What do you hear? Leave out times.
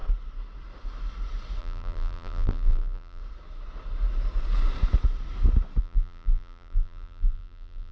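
Wind buffeting an action camera's microphone with a steady low rumble, over water rushing and splashing around a surfboard moving through small waves, swelling and dipping throughout.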